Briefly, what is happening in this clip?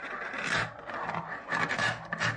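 Glass marbles rolling around the clear plastic funnel bowls of a marble run: a steady rolling whir with many sharp clicks as the marbles strike the plastic and each other.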